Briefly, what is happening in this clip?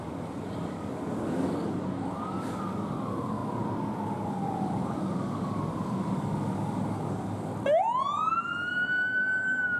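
Fire engine siren.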